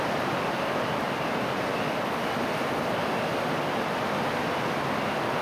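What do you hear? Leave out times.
Steady rain falling during a thunderstorm, a constant even hiss.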